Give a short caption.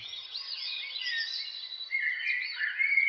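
Many birds chirping and twittering.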